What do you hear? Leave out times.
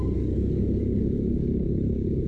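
A moving road vehicle, a steady loud low rumble of engine and road noise.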